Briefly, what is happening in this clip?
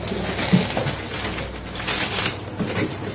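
Clear plastic packaging bag crinkling and rustling as it is handled and lifted out of a cardboard box.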